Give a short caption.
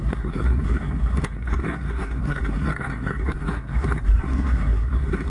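Polaris mountain snowmobile engine running loud under throttle while climbing in snow.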